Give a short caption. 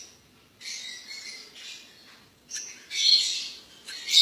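Lovebirds chirping: shrill high calls in irregular bursts.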